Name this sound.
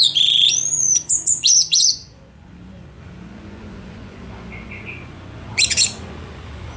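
thrush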